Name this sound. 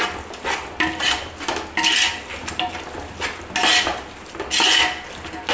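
stirring pot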